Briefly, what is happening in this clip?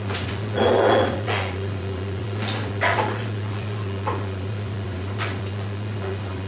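Irregular kitchen knocks and clunks.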